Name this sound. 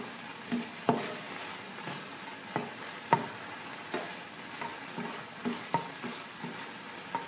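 frying pan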